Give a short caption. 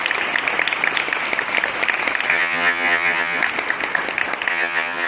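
Audience applauding: steady, dense clapping, with a few sharper nearby claps standing out.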